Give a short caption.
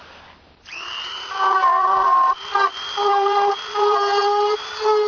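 Two light knocks.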